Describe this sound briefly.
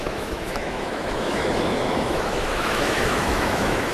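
Steady rush of wind on the microphone mixed with small waves washing up the sand.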